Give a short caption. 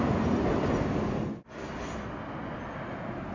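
Tosaden streetcar running on its rails.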